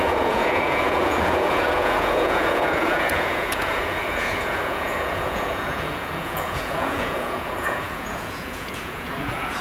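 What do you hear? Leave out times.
First Great Western diesel multiple unit pulling out under power.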